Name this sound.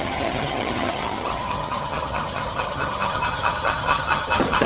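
hammer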